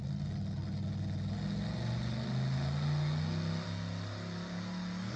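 Engine of a competition pulling vehicle running loud at high revs during a pull, its pitch climbing, dipping about four seconds in, then rising again near the end.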